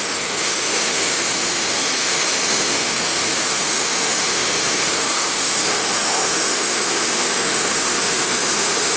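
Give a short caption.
Wood-Mizer LT15 bandsaw sawmill cutting through a white oak log: the blade in the wood gives a steady, loud high hiss over the running engine.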